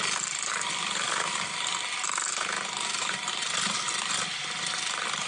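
KitchenAid electric hand mixer running at a steady whine, its beaters whipping eggs and sugar in a bowl.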